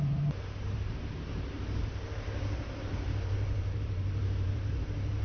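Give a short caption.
Carburetted 1989 Mercruiser 350 V8 running at low speed, a steady drone whose pitch steps lower a few times as the boat slows to a crawl.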